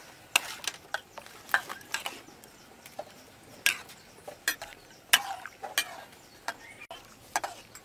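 Metal ladle clinking and scraping against a steel wok while stirring shrimp in boiling water, in sharp irregular knocks over a faint bubbling hiss.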